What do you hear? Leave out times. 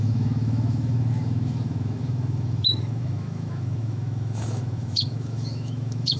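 Songbird chirping.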